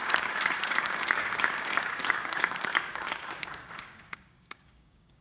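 Audience applauding, a dense patter of many hands clapping that dies away about three and a half seconds in, leaving a few last single claps.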